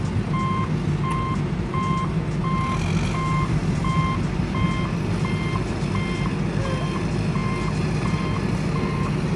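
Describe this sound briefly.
Heavy construction vehicle's reversing alarm beeping at an even pace over the steady low running of its engine.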